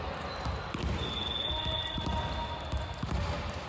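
A volleyball thudding on a hardwood gym floor: a few separate bounces, roughly a second apart, some in quick pairs.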